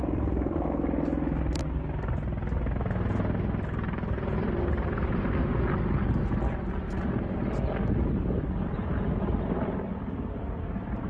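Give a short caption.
Military helicopter flying low overhead.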